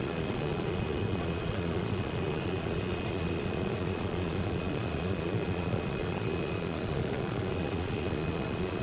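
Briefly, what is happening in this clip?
Steady cabin noise inside a Boeing 767-300ER twin-jet airliner on approach: jet engine and airflow noise.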